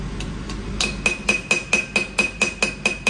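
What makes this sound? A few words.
hammer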